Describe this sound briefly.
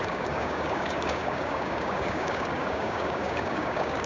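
Fast-flowing river water rushing over rocks, a steady wash of noise with small splashes.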